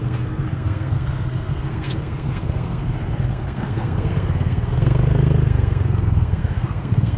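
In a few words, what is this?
motorcycle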